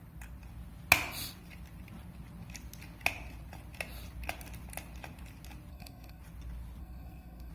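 Light clicks and ticks of a small 2.5-inch hard drive and its tiny PCB screws being handled on a wooden desk: one sharp click about half a second in, a second click a couple of seconds later, then a few fainter ticks.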